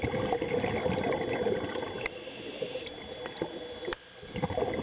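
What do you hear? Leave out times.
Scuba diver breathing through a regulator underwater.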